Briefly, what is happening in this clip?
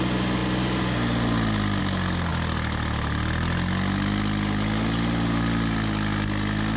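Case 235 compact tractor's three-cylinder diesel engine running as the tractor is driven. Its speed sags and picks back up several times.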